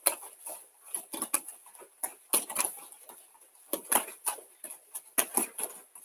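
Bare feet stepping and slapping quickly on judo tatami mats during fast turning-in footwork: faint, irregular thumps, several a second.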